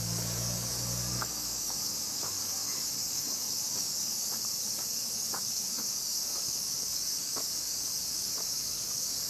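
Loud, steady high-pitched drone of cicadas in the trees. Faint footsteps tick beneath it about once or twice a second, and a low hum stops about one and a half seconds in.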